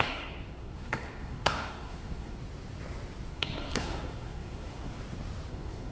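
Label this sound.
hand clap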